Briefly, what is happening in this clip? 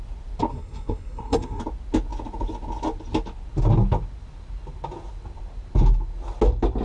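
Irregular clicks and taps from hands working at a plastic access panel, unscrewing and lifting it off to reach the wiring behind, with a few heavier thumps later on.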